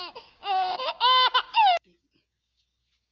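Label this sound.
laughter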